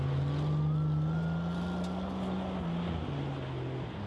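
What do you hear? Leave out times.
1970 Dodge Challenger engine revved hard and let fall again and again, with its tyres spinning on gravel.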